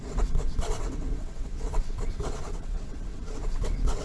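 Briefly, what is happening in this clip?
Extra-fine steel fountain pen nib scratching across notebook paper in quick handwriting: many short, irregular pen strokes. The nib has a noticeable feedback, the light scratch typical of an extra-fine nib.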